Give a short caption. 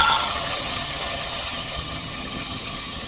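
Sardines and sautéed garlic and onion sizzling in a pot just after a little water has been added, a steady hiss that slowly dies down.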